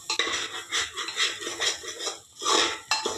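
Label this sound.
spatula stirring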